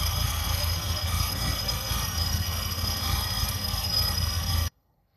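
Supercharged Pontiac G8 GT 6.0-litre V8 idling, with a steady low pulse and a steady high-pitched whine over it. The sound cuts off suddenly about four and a half seconds in.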